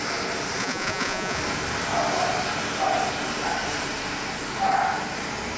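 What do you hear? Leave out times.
Thousands of match heads flaring as the fire spreads across them, a steady hiss.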